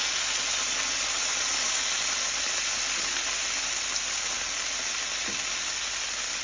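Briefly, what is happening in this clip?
Thick-cut bacon wrapped around stuffed jalapeños sizzling steadily on a hot Blackstone griddle's flat top, the bacon frying in its own rendered fat.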